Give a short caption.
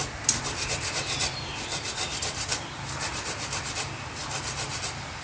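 Sausage rubbed against a stainless steel grater: faint, repeated scraping strokes.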